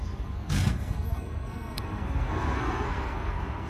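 Keiyo Line E233-series electric train creeping slowly into the platform, a steady low rumble with a sharp knock just under a second in. A hiss of air swells up in the second half.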